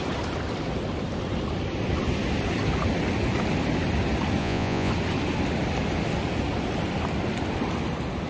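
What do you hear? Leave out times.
Small surf waves washing in and spreading as foam over flat wet sand, a steady hiss of moving water.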